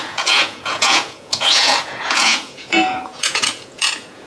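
Spoon scraping the underside of a stainless steel mesh strainer in short strokes, a few a second, with a ringing metal clink about three seconds in.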